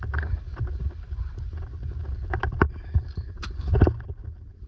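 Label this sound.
gear handling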